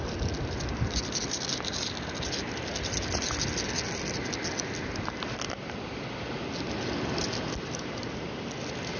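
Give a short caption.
Seashells clicking and rattling together in irregular little clusters of clicks, over a steady rush of wind and surf.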